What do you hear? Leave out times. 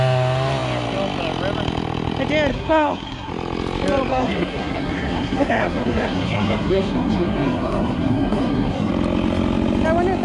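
Gas chainsaw cutting a log into firewood rounds.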